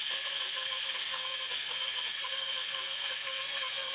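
Homemade lumber mill running, a steady whine from its electric motor and spinning saw blade.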